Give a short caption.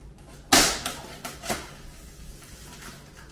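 Large cardboard shipping box being opened by hand with a knife: scraping and scuffing of cardboard and packing tape.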